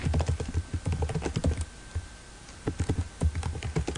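Computer keyboard keys being typed in quick, irregular runs of clicks, with a short pause a little after halfway.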